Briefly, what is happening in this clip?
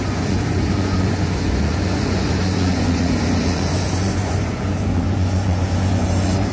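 Heavy diesel earthmoving machines, a Cat excavator and a wheel loader, running steadily.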